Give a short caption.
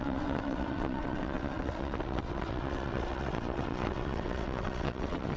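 Heavy wind rushing over the microphone while riding a Super Soco TC Max electric motorcycle.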